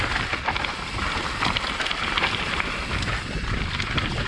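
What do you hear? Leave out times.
Wind rushing over a helmet-mounted camera's microphone during a fast mountain-bike descent, mixed with the constant clatter and rattle of an NS Define enduro bike's tyres and frame over a rough trail.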